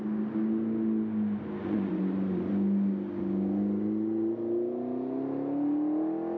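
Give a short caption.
McLaren MP4-12C's twin-turbo V8 accelerating hard down the track, its note climbing in pitch and dropping sharply at each of three upshifts.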